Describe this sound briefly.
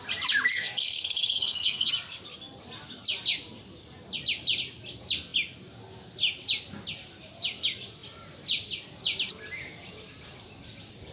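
Small birds chirping in quick runs of short, high notes.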